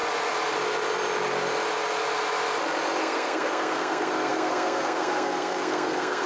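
Inverted jigsaw, mounted under a plywood table with its blade pointing up, running steadily while cutting a small piece of plywood; its pitch shifts slightly about two and a half seconds in.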